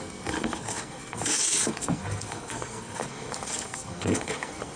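Glove lace being threaded and pulled through the fingertip lace holes of a leather baseball glove: light rustles and taps, with one brief hissing rasp about one and a half seconds in as the lace is drawn through, and a soft knock near the end.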